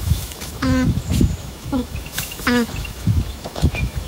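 Alpaca humming over her newborn cria: three short hums about a second apart, the middle one fainter. This is the soft contact hum a mother alpaca makes to her new baby.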